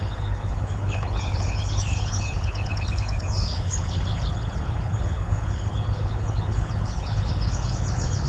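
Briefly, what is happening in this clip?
Honeybees flying in and out at a beehive entrance, over a steady low hum, while songbirds sing repeated trilling phrases throughout.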